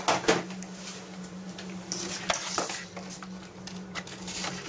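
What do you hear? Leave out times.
HP inkjet all-in-one printer printing a colour test page: repeated clicking and clattering from the paper feed and print mechanism, with several short whirring passes of the print carriage over a steady low hum.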